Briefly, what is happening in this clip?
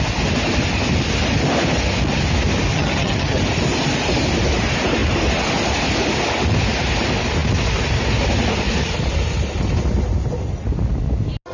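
Loud rush of an express train's coaches passing close alongside on the next track, heard from the doorway of a moving train with wind on the microphone.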